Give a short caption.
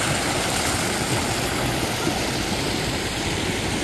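Water jet splashing into a pond.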